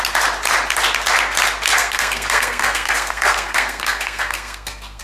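Audience applauding, many hands clapping, thinning out and stopping near the end.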